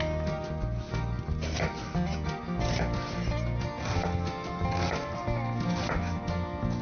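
A kitchen knife chopping onion on a wooden cutting board, the blade knocking on the board roughly once a second, the loudest knock nearly one and a half seconds in.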